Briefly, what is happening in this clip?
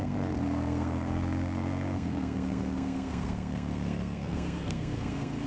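Yamaha V-twin cruiser motorcycle accelerating through the gears.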